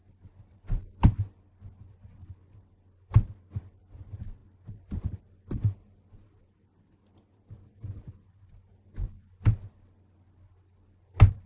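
Keystrokes on a computer keyboard, irregularly spaced, some landing as heavy thunks, over a steady low hum.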